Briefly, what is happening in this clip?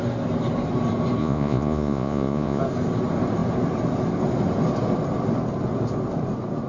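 Cabin noise of a Hino RK8 coach cruising at speed: a steady drone of its diesel engine with tyre and road rumble, and a low hum that holds one pitch.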